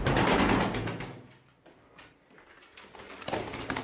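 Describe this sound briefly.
White Erzurum domestic pigeons cooing in a small loft.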